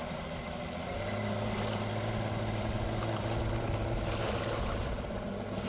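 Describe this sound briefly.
Bass boat's outboard motor running at low speed.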